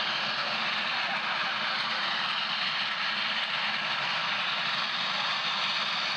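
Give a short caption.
Union Pacific 3985, a 4-6-6-4 Challenger steam locomotive, sounding its chime whistle in a long held chord of several tones as it passes.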